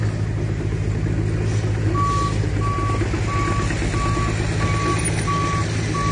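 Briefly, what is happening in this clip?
Heavy diesel engine of an earthmoving vehicle running steadily.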